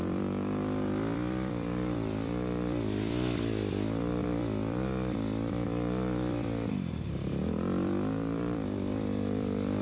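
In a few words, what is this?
ATV engine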